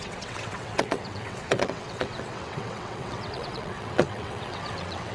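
Kayak being paddled: a steady wash of water and air noise, with sharp knocks and clicks of the double-bladed paddle against the plastic kayak, several in the first two and a half seconds and one more after about four seconds.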